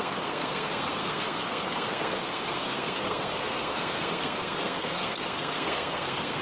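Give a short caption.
Steady rain, a dense, even hiss.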